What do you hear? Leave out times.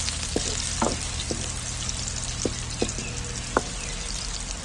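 Sliced onions sizzling steadily in hot ghee in an aluminium karahi, frying until golden, while a wooden ladle stirs them and clicks against the pan about half a dozen times.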